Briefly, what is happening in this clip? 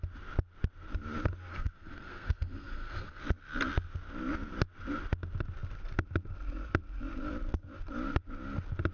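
Off-road motorcycle engine revving up and down as the bike is ridden hard over a rough snowy trail, with frequent sharp knocks and rattles from the bumps and a steady low rumble throughout.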